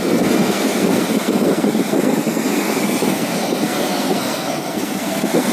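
Small sea waves washing onto a rocky shore in a steady, rushing wash, with wind on the microphone; a wave comes in a little louder near the end.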